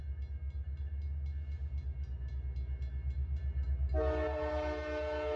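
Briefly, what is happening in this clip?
Canadian Pacific diesel locomotive approaching with a low pulsing engine rumble that grows louder.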